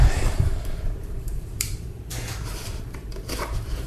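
A cardboard box of rolled quarters being handled and turned over on a table: a heavy low thud in the first half second, then faint rubbing of cardboard, with a sharp click a little under two seconds in.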